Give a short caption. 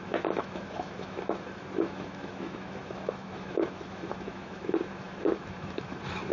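Close-up crunching and chewing of broken baked clay pot and diya pieces: a long run of sharp, irregular crunches, some in quick clusters, as the fired clay is bitten and ground between the teeth. A faint steady hum lies underneath.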